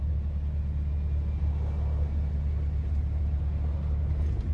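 Steady low rumble of a moving vehicle's engine and tyres, heard from inside the cab.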